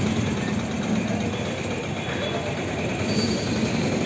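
Steady outdoor background noise from a field recording, with faint voices of people talking at a distance.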